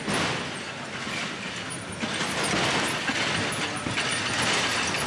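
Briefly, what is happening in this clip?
City street traffic: vehicles passing close by make a steady rushing noise that swells and eases several times.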